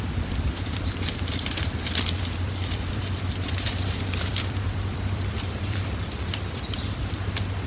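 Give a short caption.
Light snaps, clicks and leafy rustles of thin green branches being bent and woven into a shelter frame, scattered irregularly.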